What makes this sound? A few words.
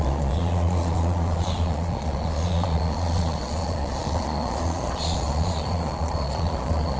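insect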